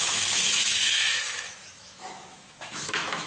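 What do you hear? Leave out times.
Electric hand drill boring into a wooden door for a lock fitting, running in three bursts with its pitch shifting under load.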